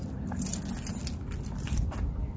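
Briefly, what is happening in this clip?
Keys jingling in hand, with small handling clicks.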